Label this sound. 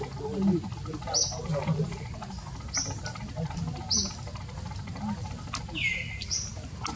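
animal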